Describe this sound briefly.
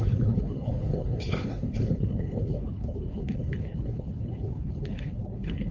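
Steady low rumble of cabin noise inside a Boeing 737 MAX 8 on its landing approach: the CFM LEAP-1B engines and the airflow over the fuselage.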